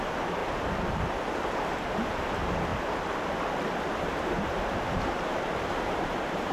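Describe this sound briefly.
River water rushing steadily in a continuous hiss, with uneven low gusts of wind buffeting the microphone.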